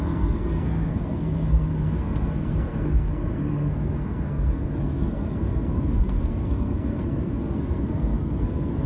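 Jet airliner cabin noise while taxiing onto the runway: the engines running with a low, steady rumble and hum, with a few dull thumps from the wheels rolling over the pavement.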